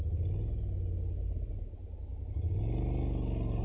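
Honda NC750X motorcycle's parallel-twin engine running on the move. It eases off about two seconds in, then pulls away with rising revs.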